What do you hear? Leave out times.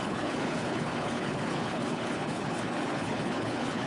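Steady rumbling din of a commercial kitchen, with rapid fine scraping ticks of a knife peeling raw potatoes.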